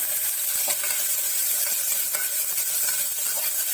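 Sliced onions sizzling as they fry in ghee in a pressure cooker, stirred with a metal spoon that scrapes and taps the pot lightly a few times.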